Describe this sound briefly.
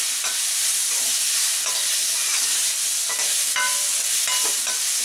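Onions, capsicum and green chillies sizzling as they are stir-fried in a kadai, with frequent clicks and scrapes of a perforated spatula against the pan.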